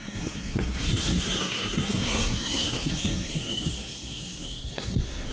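Brushless electric motor of a Traxxas Summit 1/16 RC truck whining as it drives through snow, the high whine rising and falling with the throttle from about a second in, then fading near the end. Irregular low thumps and rumble run underneath.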